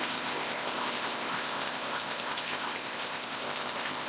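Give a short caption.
Heavy rain pouring down steadily in a thunderstorm, a dense, even hiss of drops on leaves, roof and paving.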